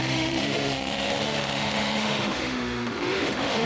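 Dirt bike engine running hard at high revs, held steady at first; near the end the revs rise and fall several times as the bike climbs a steep rocky slope under load.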